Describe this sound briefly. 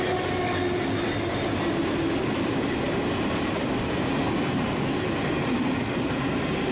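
A long wheat train's grain hopper wagons rolling past at a steady speed: continuous wheel-on-rail noise with clickety-clack over the rail joints.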